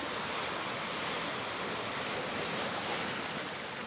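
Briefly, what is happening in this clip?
Choppy sea washing and splashing among shoreline boulders: a steady rush of surf that swells and eases slightly.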